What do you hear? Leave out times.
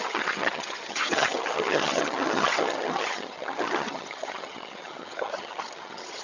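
Water of a shallow stony stream running.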